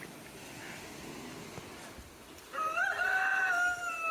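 A rooster crowing once: one long, slightly falling call that starts about two and a half seconds in.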